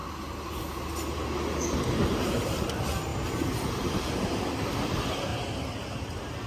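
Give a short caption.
Passenger train pulling into the station, its wheels running on the rails.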